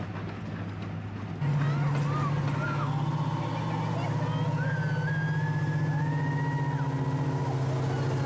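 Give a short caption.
Class 55 Deltic diesel locomotive passing under power with its coaches, its two Napier Deltic two-stroke engines giving a steady loud drone.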